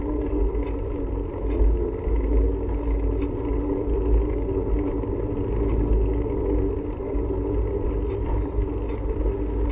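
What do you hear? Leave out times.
Wind rumbling on the camera microphone while moving along a path, over a steady whirring drone from the moving ride.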